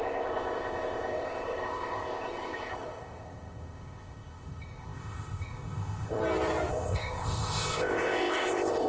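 Norfolk Southern freight train's diesel locomotive sounding its multi-chime air horn: a long blast that ends about three seconds in, then after a pause a short blast, and a long blast starting about a second before the end. Underneath runs the low rumble of the diesel engines, growing louder as the locomotives pass close by near the end.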